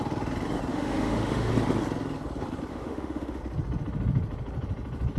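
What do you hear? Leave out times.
Hero Xpulse 200 dual-sport motorcycle's single-cylinder engine running steadily while riding over rough rocky off-road ground.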